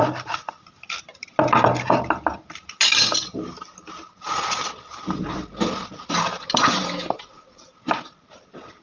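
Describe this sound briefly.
Kitchen knife cutting the crusts off slices of white bread, the blade knocking on a wooden chopping board. It comes in short runs of quick strokes with pauses between.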